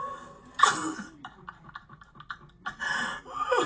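Two short, harsh, cough-like vocal outbursts, one about a second in and a longer one near the end, with a scatter of small clicks and knocks between them.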